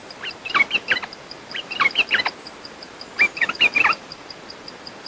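Caged bulbul (nok prot dok taeng) singing three short bursts of quick chirping notes, roughly a second and a half apart.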